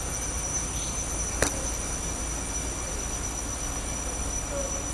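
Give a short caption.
Steady high-pitched insect tone over a low rumble.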